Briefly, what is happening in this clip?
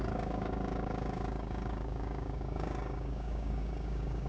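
Helicopter heard from inside its cabin: steady, loud rotor and engine noise with a heavy low rumble.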